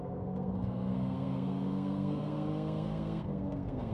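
Alfa Romeo 156 GTA's 3.2-litre Busso V6 under acceleration, revs climbing steadily for about three seconds. Near the end the engine note breaks off and the revs drop away.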